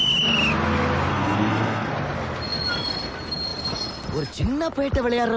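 A bus conductor's whistle blown in one long steady note, followed by the rushing noise and low hum of a moving bus, with a thin high squeal in the middle. A man's voice comes back near the end.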